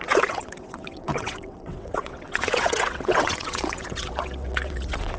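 Shallow river water splashing and sloshing in irregular bursts, with a low steady rumble toward the end.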